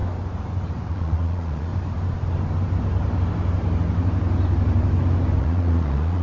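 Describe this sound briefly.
Steady low rumble of distant road traffic, with faint engine hums coming and going.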